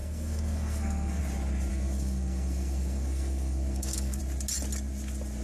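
Honda Integra DC2's four-cylinder engine idling steadily, heard from inside the parked car, its pitch drifting up slightly and settling back. A couple of brief light rattles between three and a half and four and a half seconds in.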